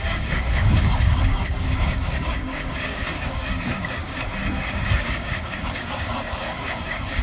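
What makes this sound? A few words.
boiling liquid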